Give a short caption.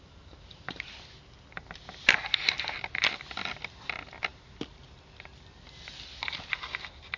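Close-up handling noise of plastic toy horse figures and wooden play pieces: scattered clicks and taps.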